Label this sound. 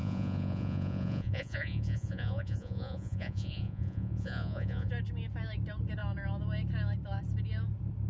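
car engine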